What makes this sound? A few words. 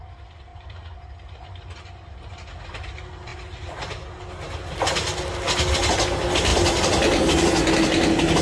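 train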